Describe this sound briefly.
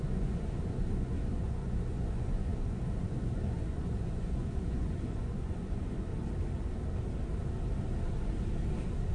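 Steady low rumble of ocean surf breaking on the beach, holding an even level throughout.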